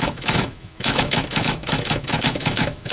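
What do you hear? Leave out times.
Typewriter typing.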